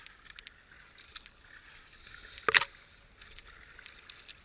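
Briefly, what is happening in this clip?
Kayak paddling: water splashing and dripping off the carbon paddle blades with each stroke, with small knocks throughout.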